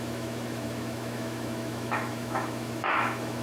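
Small plastic drone parts being handled and fitted together by hand: two soft clicks a little past the middle, then a louder short sound near the end, over a faint steady room hum.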